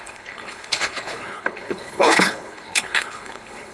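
Metal grill tongs knocking and clinking against a glass baking dish as marinated steaks are handled: a handful of separate sharp knocks, the loudest a little over two seconds in.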